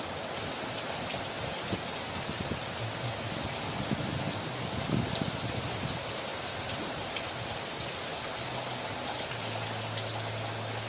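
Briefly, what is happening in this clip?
Heavy rain falling steadily on leaves and the ground, a dense even hiss, with a few low rumbles now and then.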